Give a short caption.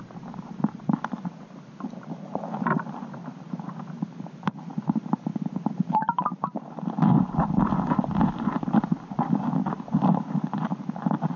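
Muffled underwater rumble and gurgling heard through a camera submerged beneath the ice, with frequent small knocks and clicks.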